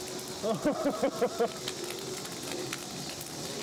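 A large wood bonfire crackling and popping, with voices in the background about a second in and a steady low hum underneath.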